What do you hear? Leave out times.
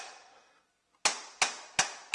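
Rubber mallet striking the back of an armorer's hammer whose fiberglass face rests against the M60 machine gun's rear sight.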